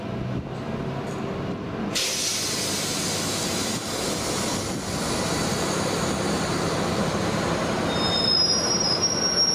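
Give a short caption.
Class 90 electric locomotive and its train drawing slowly into the platform, with a steady rumble of wheels and traction equipment.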